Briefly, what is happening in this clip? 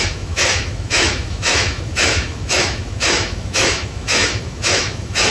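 Breath of fire (kapalabhati).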